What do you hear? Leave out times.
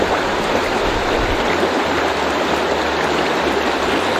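Shallow river running over a stony bed: a steady rush of water.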